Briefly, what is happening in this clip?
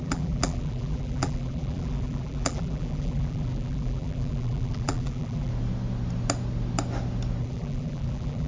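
Scattered single clicks of a computer mouse, a dozen or more at uneven intervals, over a steady low electrical hum.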